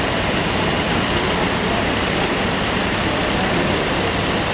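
Steady running noise of an idling car engine in an echoing underground parking garage, with no distinct knocks or changes.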